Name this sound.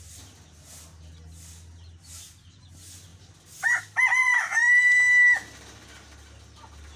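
rooster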